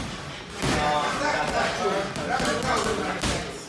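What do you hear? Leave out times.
Boxing gloves punching a hanging heavy bag: sharp, irregular thuds in quick combinations of two to four blows, with short pauses between them.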